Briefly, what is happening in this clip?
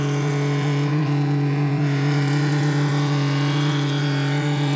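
Jointer running, its cutterhead planing an oak board fed along the fence: a steady machine hum under the noise of the cut.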